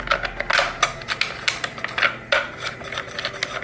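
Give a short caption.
Hands handling a hard plastic speed-controller housing and its metal clamp screws: an irregular run of small clicks and taps.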